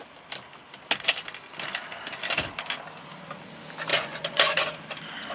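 Keys and a metal steering wheel lock clicking and rattling as the lock is unlocked and handled, a string of sharp irregular clicks. A faint steady low hum starts about two and a half seconds in.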